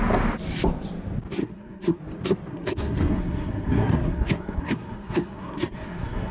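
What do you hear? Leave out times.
Cleaver knocking on a thick wooden chopping block while garlic, onion and chili peppers are cut.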